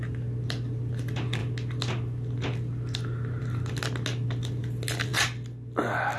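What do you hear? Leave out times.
Wrapper of a trading-card pack being torn and crinkled open by hand: a run of sharp crackles that grows busier.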